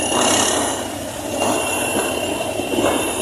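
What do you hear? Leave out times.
Heavy road-paving machinery running: the diesel engines of a Roadtec asphalt paver and a dump truck, with a high squeal that comes and goes and some rattling.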